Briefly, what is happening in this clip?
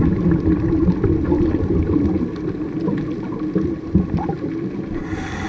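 Underwater ambience heard through a submerged camera.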